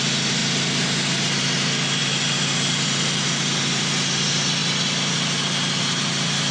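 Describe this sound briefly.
Portable band sawmill cutting a large log: its gas engine runs steadily under load while the band blade saws through the wood.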